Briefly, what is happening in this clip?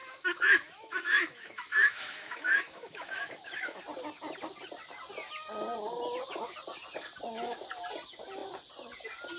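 A flock of young chickens clucking and calling.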